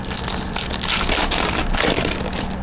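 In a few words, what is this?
card pack wrapper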